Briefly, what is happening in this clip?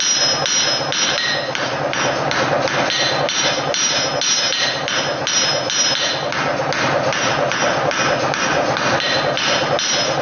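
Hand hammer striking a red-hot steel knife blade on an anvil, forging it in a long run of steady, rhythmic blows over a steady background hum.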